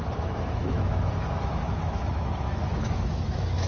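Steady low rumble of an idling diesel truck engine.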